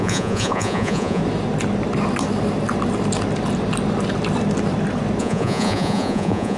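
A person chewing food close to the microphone, quietly, with many small sharp crunchy clicks.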